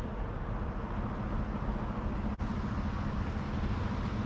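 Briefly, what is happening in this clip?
Road traffic driving over a railroad grade crossing.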